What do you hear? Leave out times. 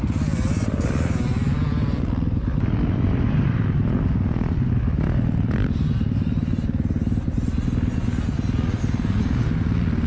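Dirt bike engine heard close up from the rider's helmet as it is ridden around a motocross track, running hard without a break, its pitch rising and falling with the throttle.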